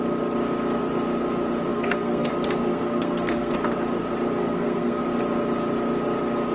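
Balzers HLT-160 helium leak detector running with its Edwards ESDP-30 dry scroll pump, a steady hum of several tones. A few light metal clicks come in the middle as the calibrated leak is fitted to the KF25 flange port.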